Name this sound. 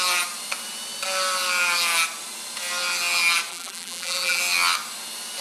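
rotary tool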